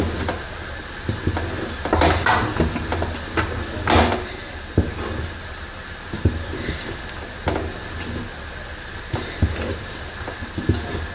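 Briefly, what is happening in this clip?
Long wooden spoon stirring a thick sesame-and-hazelnut paste in an aluminium pot, scraping and knocking irregularly against the pot's sides and bottom.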